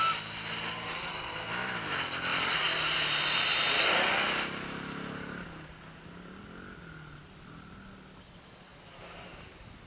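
MJX X400 mini quadcopter's motors and propellers whining, the pitch rising and falling with the throttle. Loud for the first four or five seconds, then fading to faint as the drone climbs away.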